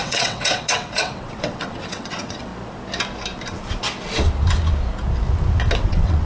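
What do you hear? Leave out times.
Cordless drill boring a 7/32-inch hole through a wooden blank.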